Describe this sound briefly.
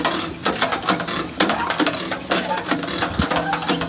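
Manual stainless-steel knapsack sprayer being pumped by its hand lever: a fast, irregular metallic clicking and clacking of the pump mechanism over a steady hiss.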